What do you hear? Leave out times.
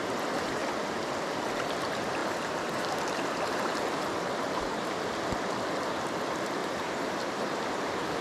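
River current flowing steadily over a choppy stretch of water: a continuous, even rush of water.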